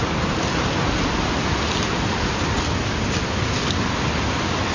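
Steady rushing roar of a large waterfall, a constant even wash of falling water with a few faint ticks over it.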